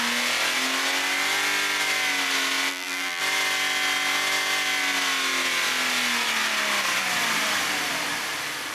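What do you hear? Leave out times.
2014 Ford Mustang engine, fitted with an aftermarket cold air intake, free-revved with the hood open: about four revs that climb and fall back.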